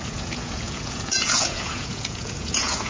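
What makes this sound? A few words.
stirring spatula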